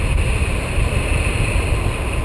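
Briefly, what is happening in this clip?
Airflow buffeting the microphone of a camera carried in flight on a tandem paraglider: a steady, uneven low rumble of wind with no let-up.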